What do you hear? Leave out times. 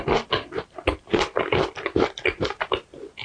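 A person chewing a Shine Muscat grape tart, the pastry crust crunching with quick, repeated bites.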